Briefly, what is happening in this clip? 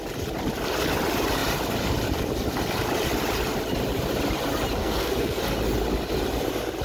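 Water rushing and splashing along the hull of a moving boat at the bow.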